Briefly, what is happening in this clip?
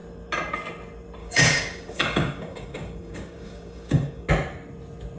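A series of sharp metal clinks and knocks as steel parts of a Rock Hog down-the-hole drill hammer are handled and set into the top of its steel casing.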